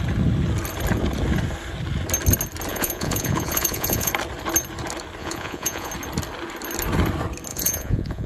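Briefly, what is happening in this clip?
Mountain bike riding down a dry dirt trail: tyres rolling and crunching over dirt and gravel, the bike rattling and clicking over bumps, and wind buffeting the microphone.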